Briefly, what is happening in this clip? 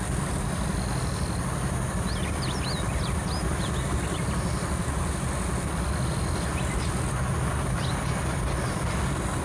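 Summer countryside sound: insects keeping up a steady high buzz, with short bird chirps coming in small clusters several times, over a low steady rumble.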